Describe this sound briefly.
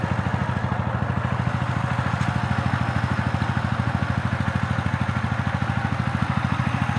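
The single-cylinder diesel engine of a two-wheel power tiller runs steadily while the tiller works through ploughed soil.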